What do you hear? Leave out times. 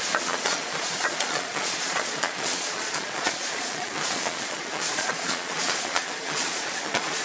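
Small industrial steam locomotive working a train, heard from its footplate: steady chuffing and running clatter.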